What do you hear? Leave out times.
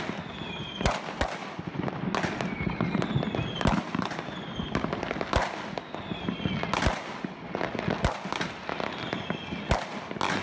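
Fireworks going off without pause: many sharp bangs from bursting rockets and aerial shells over a continuous crackle.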